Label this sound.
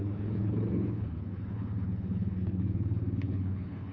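vehicle engine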